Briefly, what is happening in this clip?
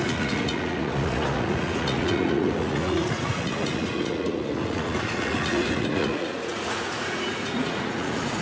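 CN freight locomotive's air horn sounding in blasts.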